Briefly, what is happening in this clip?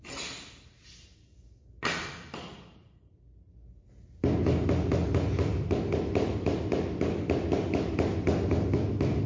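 Rubber mallet tapping a large floor tile, partly through a wooden straightedge laid on it, to bed the tile level in its mortar. A few separate knocks come first.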